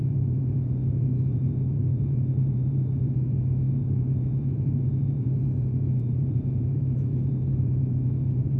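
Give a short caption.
Steady cabin drone of a turboprop airliner in cruise: a loud, even low hum from the propellers and engines with faint high whines above it.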